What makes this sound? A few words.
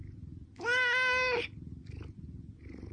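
cat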